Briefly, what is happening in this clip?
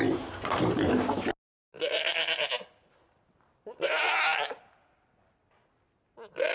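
A sow and her piglets grunting and squealing, many short calls overlapping busily.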